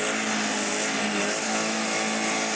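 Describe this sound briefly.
Garden pulling tractor's engine running at full throttle under load as it drags a weight-transfer sled down the track.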